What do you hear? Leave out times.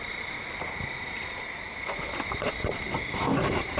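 Crickets trilling steadily on one high pitch.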